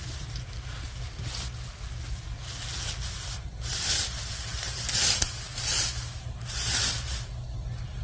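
Dry grass stalks rustling and crackling in several short bursts, over a steady low rumble.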